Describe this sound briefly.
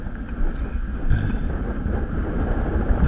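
Strong wind buffeting the microphone, a continuous low rumble.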